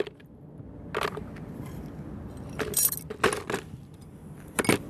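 Rusty scrap-metal finds (nails, a hook, a spoon) clinking and tapping on concrete as they are picked up and set down. There are about half a dozen sharp, irregular clinks, with a small cluster around the middle.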